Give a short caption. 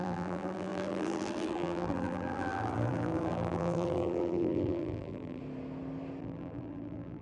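Sports cars passing at speed on a race circuit. One engine note falls steadily in pitch as a car goes by.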